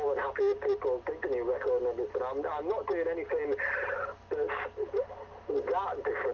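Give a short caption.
A man talking without a break, his voice thin and narrow as if heard over a phone line.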